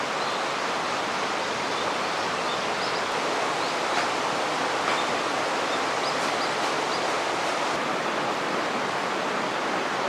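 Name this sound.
river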